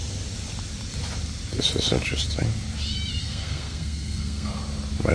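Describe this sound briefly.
Outdoor ambience with a steady low rumble on the microphone.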